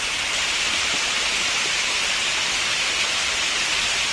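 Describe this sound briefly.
Small waterfall splashing down a rock face: a steady, even rush of falling water.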